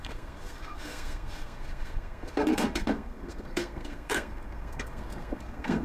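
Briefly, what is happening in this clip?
Metal clanks and knocks as the stainless-steel tray and lid of a camping smoker are handled and the lid is set on, several times, over a steady rumble of wind on the microphone.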